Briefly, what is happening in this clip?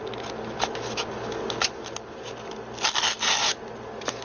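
Pokémon trading-card booster pack wrapping handled close to the microphone: plastic and foil crinkling and tearing, with scattered clicks and scrapes.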